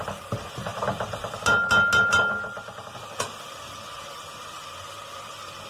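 A spoon scraping and stirring masala in an aluminium pot, then about four quick taps on the pot with a ringing metallic note, followed by a steady sizzle of the tomato-and-masala mixture frying.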